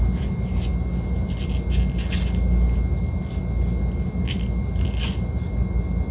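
Soft scattered rasps and rustles of a mother cat licking her newborn kitten and shifting on the plastic floor of her cubby, over a low steady hum.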